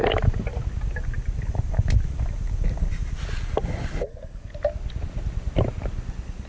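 Underwater pool sound: a low rumble with bubbling and scattered clicks and knocks as gear is handled. It gets quieter about four seconds in.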